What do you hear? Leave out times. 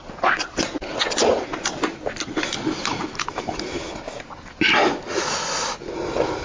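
Close-up eating sounds: irregular chewing, smacking and slurping, with short clicks of chopsticks and spoons against bowls and a glass mug.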